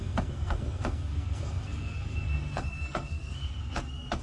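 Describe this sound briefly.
Cleaver chopping crispy roast pork on a thick round wooden chopping board.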